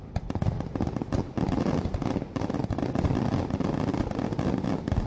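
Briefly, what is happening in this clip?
Professional aerial firework shells and barge-fired comets going off in a rapid, continuous barrage of bangs and crackle: the closing salvo of the display.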